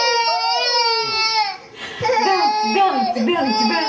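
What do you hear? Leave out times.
Baby of about one year crying in long, high wails.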